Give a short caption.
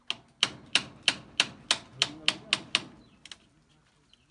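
Claw hammer nailing a green bamboo pole to the wooden frame of a bamboo shed wall: a few knocks.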